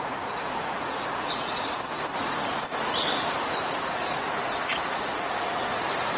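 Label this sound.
bird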